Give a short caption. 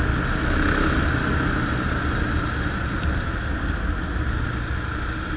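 Motorcycle engine running under way on a dirt road.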